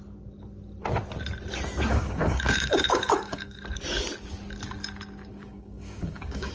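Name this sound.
ice in glass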